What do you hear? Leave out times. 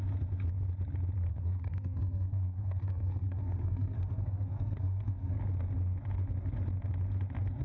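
Bicycle riding along an asphalt path, heard through a seat-post-mounted GoPro Hero 2 housing: a loud, steady low rumble of tyre and road vibration carried up the frame, with a few faint clicks.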